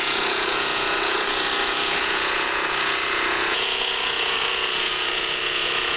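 Electric dog-grooming clippers running with a steady buzzing hum; the tone shifts slightly about three and a half seconds in.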